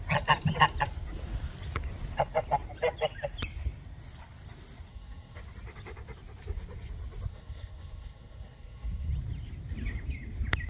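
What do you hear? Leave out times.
Chickens clucking in repeated bursts through the first two-thirds, over a steady low rumble.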